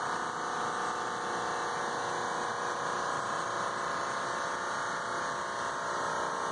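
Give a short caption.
Large 100-ton commercial air-conditioning plant (air handler and compressors) running: a loud, steady mechanical drone with several held tones.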